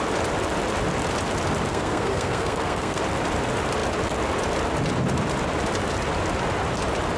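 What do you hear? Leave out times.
Gentle rain falling steadily, with the sharp crackles of a campfire scattered throughout.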